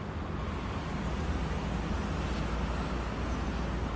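Steady rumble and hiss of road traffic, with no distinct events.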